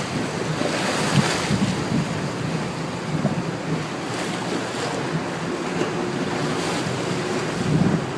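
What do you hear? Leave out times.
Wind buffeting a phone microphone on a boat at sea, with the wash of sea water beneath, broken by a few sharper gusts.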